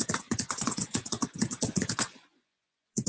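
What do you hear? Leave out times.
Typing on a computer keyboard.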